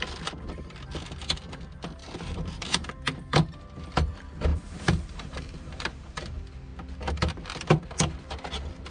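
Irregular sharp plastic clicks and knocks as the overhead console housing of a 2011 Porsche Panamera 4S is pried and wiggled loose from the roof with a screwdriver, over a low steady rumble.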